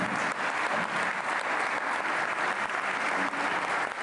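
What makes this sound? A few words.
applause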